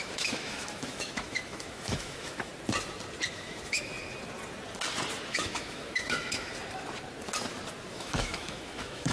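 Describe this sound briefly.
Badminton rally: sharp cracks of rackets striking the shuttlecock at irregular intervals, mixed with short high squeaks of players' shoes on the court.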